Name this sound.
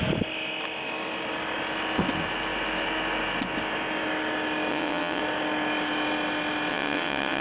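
heater blower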